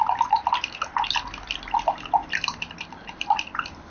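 Water being stirred in a plastic cup with a plastic pipette: small, irregular plinks and drips of liquid with light clicks.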